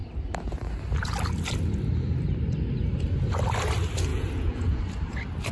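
Soft squelches and scattered clicks of footsteps on wet, muddy ground, over a low steady rumble.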